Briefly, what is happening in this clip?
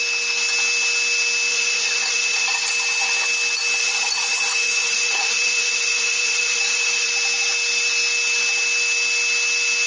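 Electric motor of a shop press running with a steady whine.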